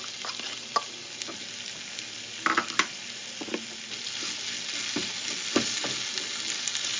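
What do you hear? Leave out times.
Matchstick-cut raw potatoes sizzling in hot oil in a frying pan as they are scraped in and stirred with a spatula, with a few sharp knocks and clatters of utensils and falling pieces.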